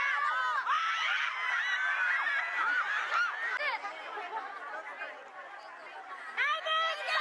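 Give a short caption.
A crowd of spectators, mostly women, shouting, calling out and screaming all at once, many voices overlapping.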